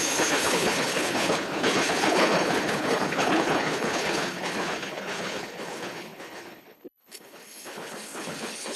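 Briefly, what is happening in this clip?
Freight train cars rolling past, steel wheels clicking over rail joints with a steady rumble and rattle.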